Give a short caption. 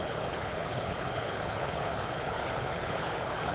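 English Electric Lightning's twin Rolls-Royce Avon turbojets running steadily on a ground run: an even jet rush with a thin high whine over it, holding one setting throughout.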